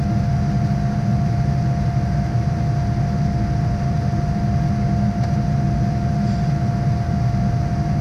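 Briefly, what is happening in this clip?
Cabin noise of a Boeing 787-9 in its climb, picked up by a camera mounted on the window: a steady, loud rumble of engine and airflow with a steady whine from the General Electric GEnx turbofans.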